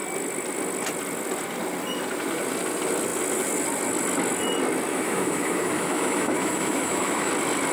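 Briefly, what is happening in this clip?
Passenger train rolling slowly, heard from a carriage window: a steady rumble that grows a little louder.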